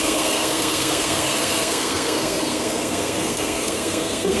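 Steady hiss with a faint low hum of machinery running in a workshop, with a few faint clicks.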